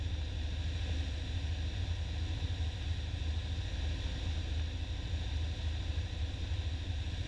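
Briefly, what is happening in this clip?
Piper Warrior's four-cylinder Lycoming piston engine and propeller running steadily in flight, heard from inside the cockpit as a loud, even, low drone.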